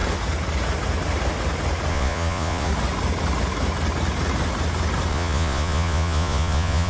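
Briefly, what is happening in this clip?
A light aircraft's piston engine running steadily with its propeller turning, on the first ground run of a newly built airplane.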